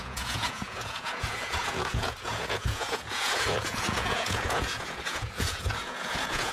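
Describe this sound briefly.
Styrofoam packaging rubbing, squeaking and scraping as the foam trays are pressed together and pulled apart around a boxed die-cast truck.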